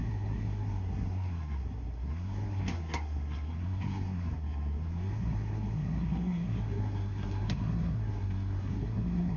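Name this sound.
excavator engine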